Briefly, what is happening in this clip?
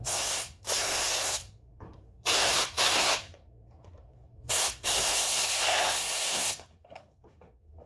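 Compressed air from an airline regulated down to 10–15 PSI, fired in short hissing blasts to blow dust out of an opened video projector around its lamp ballast.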